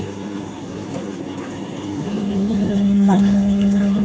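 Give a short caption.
Hotpoint Aquarius WML540G washing machine: a few clicks.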